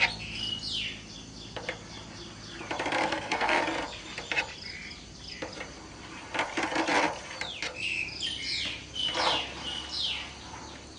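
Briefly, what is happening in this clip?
Birds chirping in quick, repeated phrases.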